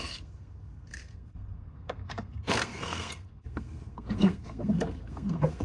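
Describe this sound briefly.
Handheld cordless power driver running in several short bursts, spinning out the bolts that hold a car's rear seat back, with knocks and rustling from the seat being handled in between.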